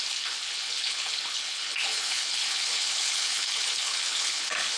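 Diced onions sizzling in olive oil in a frying pan as they are sweated off, stirred with a spatula. Two sharp clicks stand out, about two seconds in and again near the end.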